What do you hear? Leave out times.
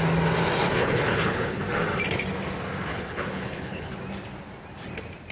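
Double-stack intermodal freight train rolling slowly past: a low rumble of wheels on the rails with scattered metallic clicks and clanks, the rumble fading away steadily.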